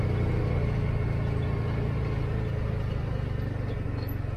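Side-by-side utility vehicle's engine running at low speed, a steady low hum heard from inside its enclosed cab, gradually getting quieter.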